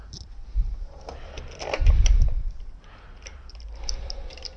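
Small metallic clicks and rattles as a chainsaw's guide bar and chain are fitted by hand. About one and a half seconds in there is a loud, low rustle of clothing brushing against the microphone.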